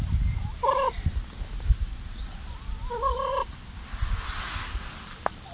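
Hens giving a few short, soft clucks: one about half a second in, a two-note call around three seconds in, and a couple of small ones near the end, over a low rumble.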